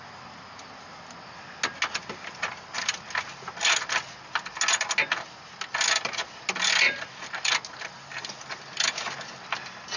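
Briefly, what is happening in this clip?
Ratchet wrench clicking and metal tool clinks.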